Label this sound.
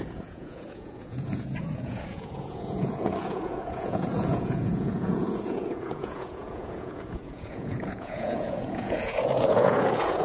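skateboard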